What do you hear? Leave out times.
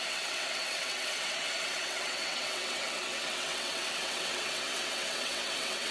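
A shop vacuum runs steadily for dust collection.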